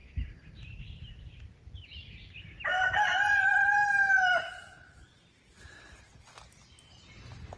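A rooster crowing once: a single drawn-out call of nearly two seconds, starting about two and a half seconds in. Faint chirps of small birds come before it.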